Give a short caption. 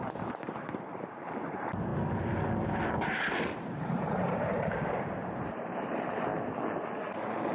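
Machine-gun fire in rapid bursts.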